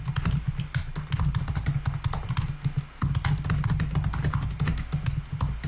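Typing on a computer keyboard: quick runs of keystrokes, with a brief pause about halfway through.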